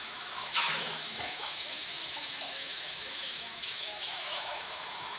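Water tap running steadily, cut off suddenly at the very end.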